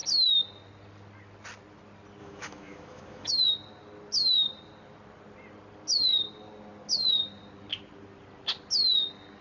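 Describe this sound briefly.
Juvenile bald eagle calling.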